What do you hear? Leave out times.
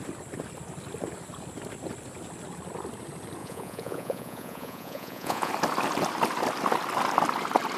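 Irrigation water flowing and gurgling along a narrow field channel.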